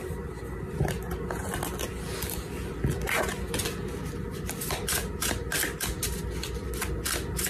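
A tarot deck handled and shuffled by hand, overhand style: a run of light card clicks and slaps that come faster in the second half, with one sharper snap just before three and a half seconds in.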